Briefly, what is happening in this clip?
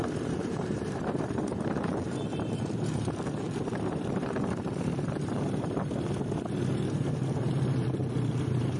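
Old Honda motorcycle's engine running as the bike pulls away and rides through city traffic.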